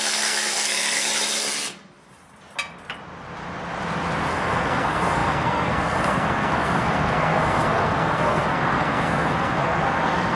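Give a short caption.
Pneumatic needle scaler rattling against a rusty steel deck, chipping off rust.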